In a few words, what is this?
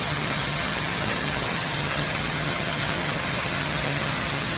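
car wash dryer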